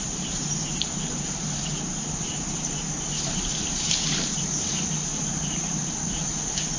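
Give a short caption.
A steady, high-pitched insect chorus, a continuous shrill that never breaks, with a few faint clicks scattered through it.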